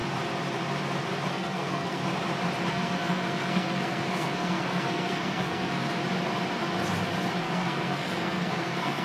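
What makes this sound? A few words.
hum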